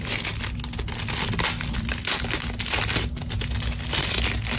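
Paper packaging unwrapped by hand, rustling irregularly, with a couple of sharper crackles around the middle.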